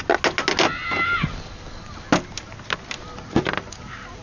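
Sharp clicks and knocks of tube legs being pushed and wedged into the sockets of a black plastic camp-gear frame, with a brief high squeak about a second in.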